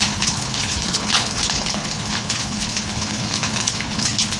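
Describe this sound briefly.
A burning ATV crackling and hissing, with frequent sharp pops and snaps as the flames eat through its plastic and tyres.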